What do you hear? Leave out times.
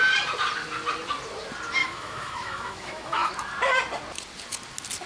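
Chickens clucking in short, separate calls.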